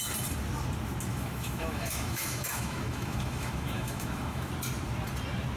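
A handful of short metallic clinks, spread unevenly, from a steel hoop obstacle knocking against its overhead bar as a climber hangs from it and works it along, over a steady low hum.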